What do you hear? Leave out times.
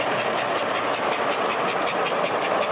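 S gauge model trains, among them a custom-built NYC 4-8-2 Mohawk steam locomotive, running on the layout: a steady, loud running noise of motors and wheels on the track.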